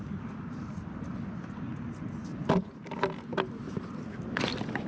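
Sharp clicks and clacks of a skateboard truck being unclipped and pulled off a Qwik Trucks quick-release baseplate: a few single clicks about three seconds in, then a short rattle of them near the end, over a steady background hiss.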